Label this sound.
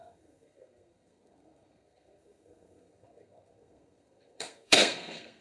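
rifle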